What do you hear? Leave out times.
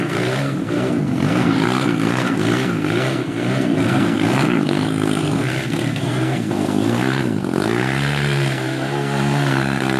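Small ATV (quad bike) engine revving up and down repeatedly as the quad spins donuts on loose gravel.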